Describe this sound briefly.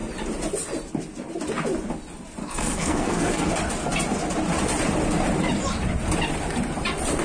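Domestic pigeons cooing in a small concrete loft.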